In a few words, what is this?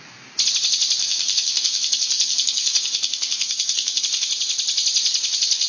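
prinia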